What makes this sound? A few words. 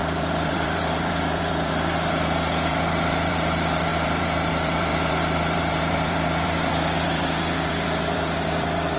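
sawmill engine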